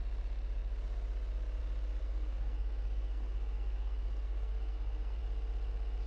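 Car audio subwoofers playing a steady, very deep bass tone at full power for an SPL meter run.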